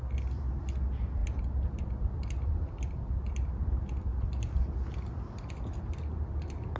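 A single sharp click about seven seconds in: a putter striking a golf ball on the green. Before it, a steady low rumble with scattered faint high ticks.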